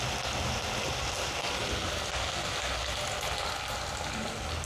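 Sautéed vegetables sizzling quietly in hot coconut oil in a nonstick pot, a steady low hiss with small scattered crackles, as a thick ground coconut paste is poured over them.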